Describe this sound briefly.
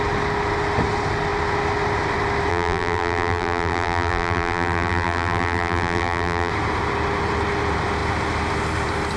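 Tractor engine running steadily, pulling a working Feraboli Trotter Omnia round baler-wrapper combination, with a steady mechanical whine held over the engine's rumble.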